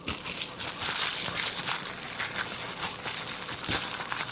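Thin cellophane bag crinkling as it is handled with a 3D-printed sander holder inside, a dense run of small crackles.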